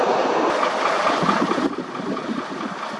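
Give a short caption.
Bus engine running close by, a loud, coarse rumble.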